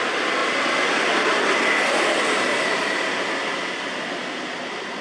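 A vehicle passing by: a rushing noise that builds to a peak about one and a half seconds in and then fades away.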